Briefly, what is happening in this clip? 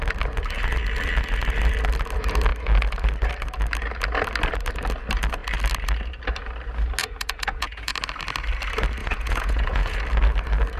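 Wind buffeting the microphone of a handlebar-mounted camera on a cyclocross bike ridden fast, a heavy low rumble with the rattle of the bike and the tyres over grass and gravel.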